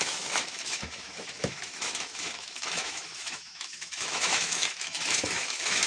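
Plastic courier mailer bag rustling and crinkling as a cardboard box is handled on it, with a few soft knocks of the box.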